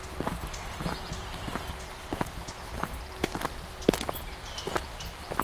Walking on a forest road. River noise nearby.